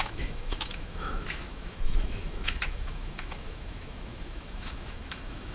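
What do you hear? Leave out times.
Computer keyboard typing: irregular key clicks.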